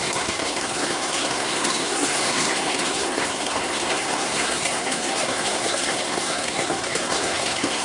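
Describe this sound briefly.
Water pouring steadily from a pipe into a plastic tadpole tub of a water-circulating rearing system, over a low steady hum.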